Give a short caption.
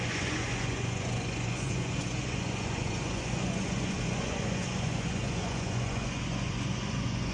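Steady background din of street traffic and a running engine's low hum, with faint voices mixed in.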